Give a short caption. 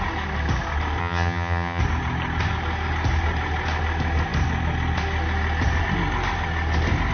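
4x4 engine running steadily at low revs while the vehicle crawls slowly over a rough, rutted track.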